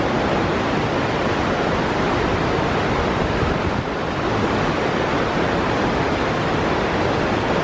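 Taughannock Falls, a tall plunge waterfall, pouring into its pool: a loud, steady rush of falling water without a break.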